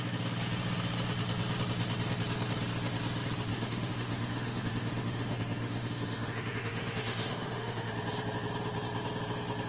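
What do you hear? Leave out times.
Idling 1999 Ski-Doo MXZ 440 snowmobile: its two-stroke engine runs at a steady, unchanging idle.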